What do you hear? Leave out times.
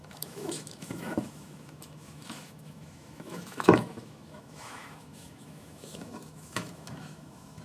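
Hands handling a leather belt on a wooden tabletop: scattered rustles, light taps and scrapes.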